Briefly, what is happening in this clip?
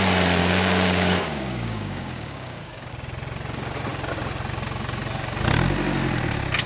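Toyota Land Cruiser 70-series 4x4 engine revving under load as it crawls through deep ruts on a dirt trail.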